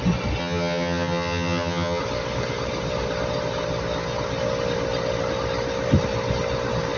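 Steady mechanical hum of a motor or engine running, with a few light knocks.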